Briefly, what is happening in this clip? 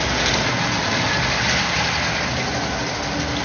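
Vintage Lego 12V train running on its track: a steady mechanical whirr of the electric motor and rolling wheels with a thin high whine.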